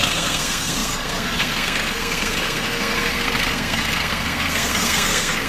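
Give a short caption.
Diesel engine of a Foton FS818 single-drum road roller running steadily as the machine drives over and compacts the soil.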